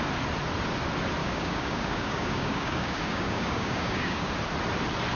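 Loud, steady rush of whitewater churning through a pour-over rapid at close range, pouring over a log and a kayak pinned against it.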